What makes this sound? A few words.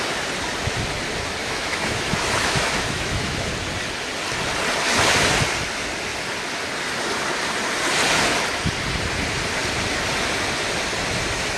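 ocean waves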